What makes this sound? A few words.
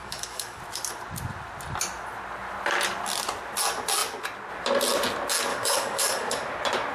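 ratchet wrench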